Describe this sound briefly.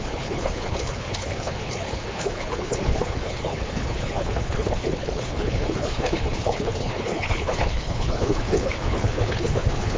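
Underwater noise on a hydrophone: a steady crackling hiss with scattered sharp clicks.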